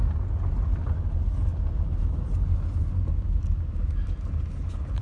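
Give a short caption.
Steady low rumble of a car driving along a dirt road, heard from inside the cabin: tyre and engine noise, with a few faint ticks.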